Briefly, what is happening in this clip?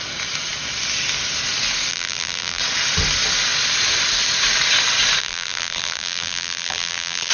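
Slices of raw pork belly and pork neck sizzling as they are laid on a hot ridged grill pan.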